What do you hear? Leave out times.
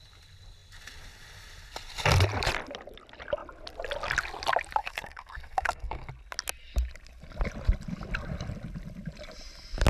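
Wind and handling noise with a few loud knocks on a boat deck.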